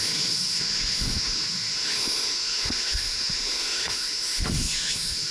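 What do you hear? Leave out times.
A steady high-pitched insect chorus.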